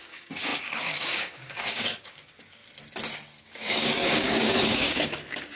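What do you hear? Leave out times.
Packing tape being ripped off a cardboard box by hand.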